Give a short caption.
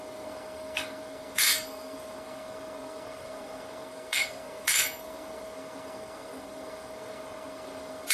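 Hammer blows on a wooden-handled chisel set into a hot steel bar on an anvil.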